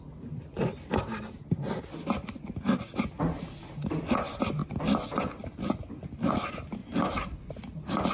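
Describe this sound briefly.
Kitchen knife cutting cooked meat on a wooden cutting board, the blade knocking on the board with each cut.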